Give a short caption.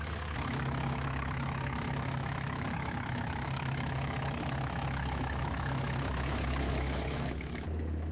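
The diesel engine of a 40 hp Kioti tractor runs steadily, driving a Woodland Mills WC68 PTO wood chipper.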